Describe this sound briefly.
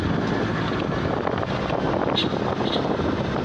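Car driving along a rough dirt mountain road: steady engine and tyre noise mixed with wind on the microphone.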